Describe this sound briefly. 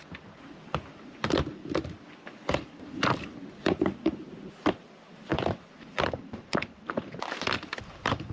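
Rustling of a plastic bag and items handled in a plastic storage bin.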